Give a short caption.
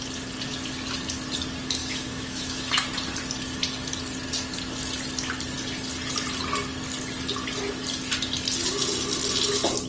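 Soapy hands rubbing together with a few small wet clicks.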